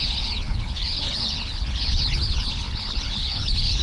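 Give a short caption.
A large flock of whistling ducks calling together: a dense, unbroken chorus of many overlapping high twittering whistles, over a low rumble.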